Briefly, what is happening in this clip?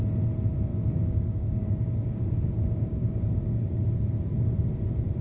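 Steady cabin noise inside a Boeing 767-400 on approach with flaps extended: a loud, low rumble of the engines and air rushing past the airframe.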